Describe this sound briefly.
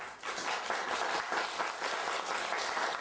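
Audience applauding.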